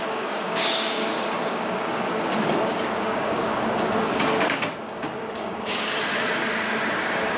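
Kintetsu 15400 series electric train standing at a station platform, with a steady mechanical hum and noise from the stopped train. The noise swells about a second in and thins briefly about five seconds in.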